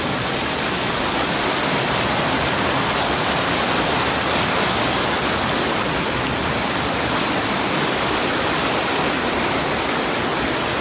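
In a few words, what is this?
creek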